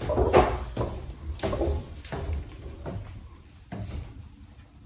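Footsteps climbing a spiral staircase: a series of dull thumps, about one every three-quarters of a second, heaviest in the first two seconds and lighter after.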